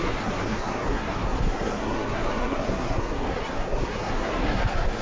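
Surf washing onto the shore under strong wind: a steady rushing noise, with wind buffeting the microphone in an uneven low rumble.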